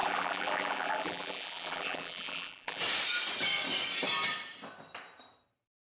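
A steady background murmur, then two loud shattering crashes about a second and a half apart, like glass breaking, each followed by falling pieces clinking and settling; the sound then cuts off.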